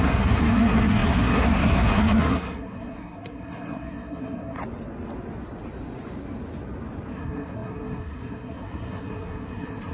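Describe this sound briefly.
CP ES44AC diesel locomotives, GE's twelve-cylinder engines, leading an intermodal train with a steady engine hum that grows louder as the train approaches.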